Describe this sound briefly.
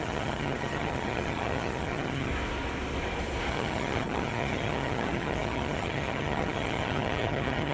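Loud, steady mechanical din with faint thin squealing tones now and then.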